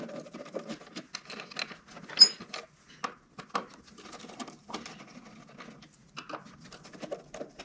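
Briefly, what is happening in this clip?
Scattered small clicks, taps and knocks of hand tools and parts being handled while a MIG welder's front control panel is taken apart.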